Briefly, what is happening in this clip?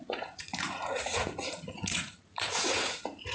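A person slurping and chewing mouthfuls of instant fried noodles: wet slurps and smacks in irregular bursts, with a few sharp clicks among them.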